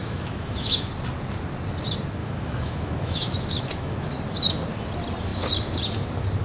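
Small birds chirping in short, high calls that come about once a second, over a low steady background rumble.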